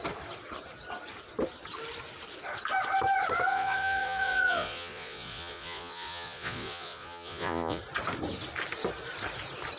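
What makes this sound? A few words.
rooster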